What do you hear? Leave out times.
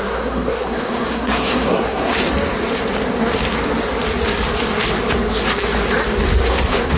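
Honeybees buzzing around their hives: a steady hum of many bees in flight at the hive entrances.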